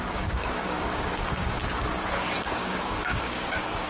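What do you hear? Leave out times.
Close-miked chewing and mouth sounds of a man eating soft macaroni Alfredo, with small wet clicks and smacks scattered through.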